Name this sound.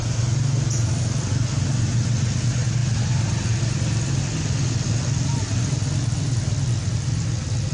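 vehicle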